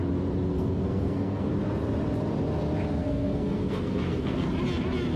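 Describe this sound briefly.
Motorcycle engines running in a group ride: a dense, steady low rumble with engine notes gliding up and down several times as bikes rev and change speed.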